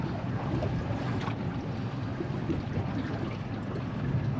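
Water lapping and trickling against the hull of a small boat drifting on calm sea: a steady, even wash with no engine or voice standing out.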